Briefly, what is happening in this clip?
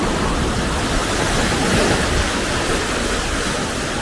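Sea waves washing onto the beach.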